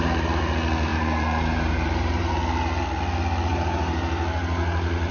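Diesel tractor engines of a Farmtrac 6055 and an Indo Farm 3055 running hard under heavy load as they pull against each other in a tug-of-war, a loud, steady, deep pulsing throb.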